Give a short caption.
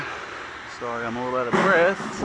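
Sharp metallic knocks and clinks of a new lower control arm and its bolt being worked into the frame mount of a 2014 Dodge Charger. Scattered single knocks come first.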